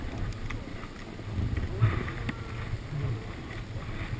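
Snowboard sliding and scraping over snow, heard as a steady low rumble through a helmet-mounted camera.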